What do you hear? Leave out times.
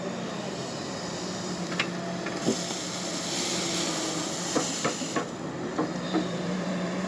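Heavy diesel machine engine running steadily, its pitch stepping slightly up and down.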